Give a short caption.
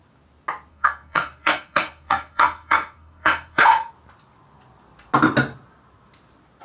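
A vacuum-sealed jar's lid being struck with a kitchen utensil to break the seal so it will open. A single knock comes first.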